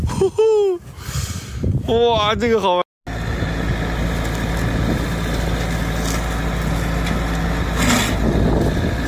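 High-pitched voices exclaiming as a heavy slab of roof snow comes down. Then, after a sudden cut, a steady mechanical drone from a truck engine and its boom-mounted hydraulic roadside hedge cutter working the brush by a guardrail.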